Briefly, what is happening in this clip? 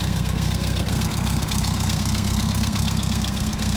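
A 1974 Volkswagen Kombi's air-cooled flat-four engine idling steadily.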